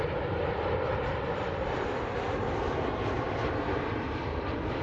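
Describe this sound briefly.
Airliner jet engines: a steady whine with a low rumble that slowly fades for the first two-thirds.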